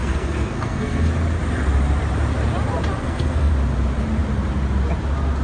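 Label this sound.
traffic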